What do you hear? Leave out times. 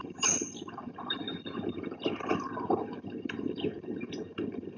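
Long-tailed tits bathing in a shallow bird bath: water splashing and dripping in short, irregular bursts as the birds dip and flutter.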